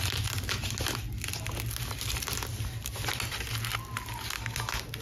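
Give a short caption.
Clear plastic wrap being picked at and peeled off a battery-management-system circuit board, giving irregular crinkling and crackling with sharp tearing snaps.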